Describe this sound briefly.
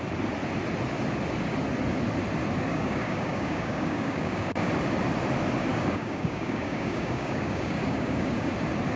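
Ocean surf washing onto the shore: a continuous, steady rush of breaking waves.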